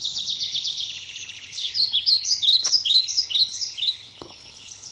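Small birds chirping and twittering in a busy chorus of high, quick notes, with a run of short falling chirps about one and a half to two and a half seconds in.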